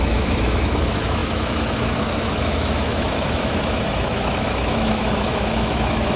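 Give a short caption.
Heavy truck's diesel engine running steadily at low revs, a continuous low rumble.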